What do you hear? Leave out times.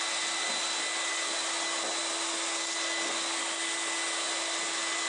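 Canister vacuum cleaner running steadily: a constant rushing hiss with a steady whine in it.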